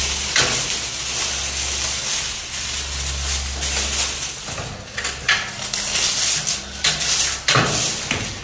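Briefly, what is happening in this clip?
Metallic transfer foil sheets crackling and rustling as they are pressed onto a wall and the backing is peeled away.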